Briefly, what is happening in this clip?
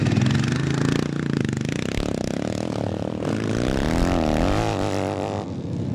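Vintage motocross motorcycles racing, engines revving hard.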